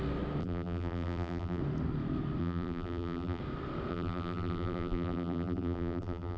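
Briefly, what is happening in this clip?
Honda Zoomer-X scooter engine running on the road, its pitch rising and falling with speed, over steady city traffic noise.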